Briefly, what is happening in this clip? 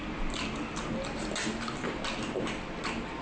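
Close-up mouth sounds of a man eating chicken feet with his fingers.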